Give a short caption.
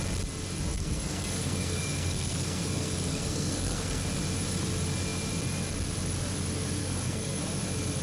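Jet aircraft engines running on the airfield apron.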